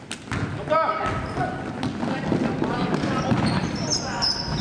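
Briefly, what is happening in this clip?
Basketball game in a gym: a basketball bouncing on the hardwood floor, short high sneaker squeaks, and players' and onlookers' voices calling out, all echoing in the hall.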